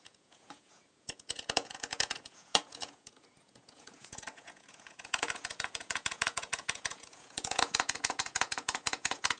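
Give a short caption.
Hand screwdriver driving screws through metal brace rods into plastic drawer-slide parts.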